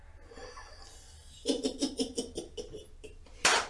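A woman laughing: a quick run of short, evenly spaced laughing pulses about halfway through. Near the end comes a short, sharp burst of noise, the loudest sound here.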